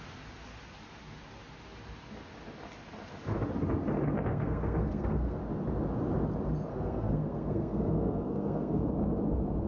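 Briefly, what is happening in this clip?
Thunder rumbling over steady rain.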